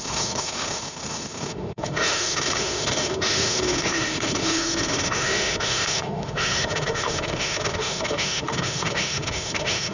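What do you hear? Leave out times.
Hand sanding of padauk and merbau hardwood with 320-grit sandpaper.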